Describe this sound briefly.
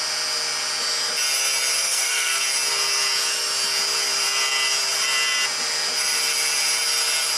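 CNC lathe turning a cast aluminium part under flood coolant: the spindle and drives give a steady whine, with the hiss of the tool cutting and coolant spraying.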